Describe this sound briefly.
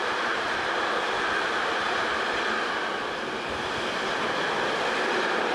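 Container freight train hauled by a class 363.5 electric locomotive passing through at speed: a loud, steady rumble and rattle of the wagons rolling by, with scattered clacks of wheels over the rail joints.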